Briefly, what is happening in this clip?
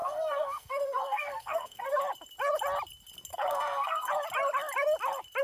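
Beagles baying on a rabbit's trail: the pack in full cry with overlapping yelping bays, broken by a few short pauses.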